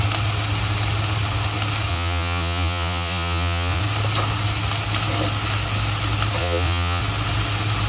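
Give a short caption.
Diced beetroot, carrot and onion sizzling gently in an enamelled pot, over a steady low hum, with an occasional faint tap.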